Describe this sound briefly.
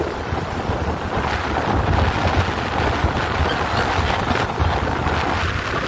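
A truck on the move: engine and road noise with wind buffeting the microphone.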